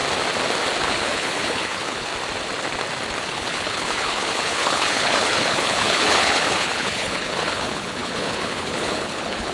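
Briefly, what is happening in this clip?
Steady rain falling on a tarp overhead and dripping from its edge.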